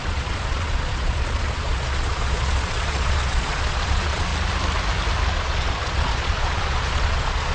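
Water of a shallow man-made stream rushing over rocks and pebbles: a steady, even rush with a deep rumble underneath.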